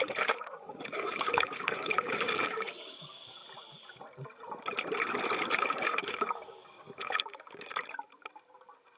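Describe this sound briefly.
Scuba diver's regulator exhaust bubbling underwater.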